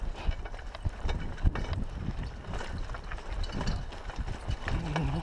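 Mountain bicycle rattling and knocking as it rolls over a bumpy dirt track, with irregular clunks over a steady low rumble.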